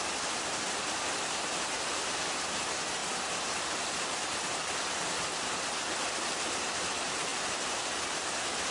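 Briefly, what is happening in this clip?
Heavy monsoon rain pouring steadily, with water streaming off the roof edge and splashing onto wet ground.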